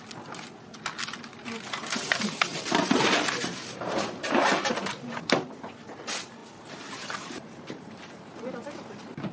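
Kitchen handling noise: irregular rustling and light clicks as gloved hands move paper-wrapped sandwiches in paper liners and pick fruit from a plastic tub.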